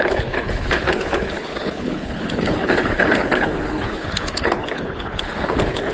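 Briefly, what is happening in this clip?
Mountain bike rolling down a dirt singletrack: tyres crunching over dirt and small stones, with the bike rattling and clicking over bumps and wind rumbling on the microphone.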